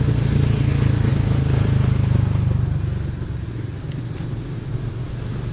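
Low, steady engine-like rumble of a motor vehicle running, fading away about three seconds in, with a couple of faint clicks.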